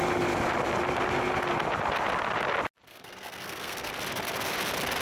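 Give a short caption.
Mercury 200 outboard motor running at planing speed, a steady drone under heavy wind buffeting on the microphone and the rush of water from the wake.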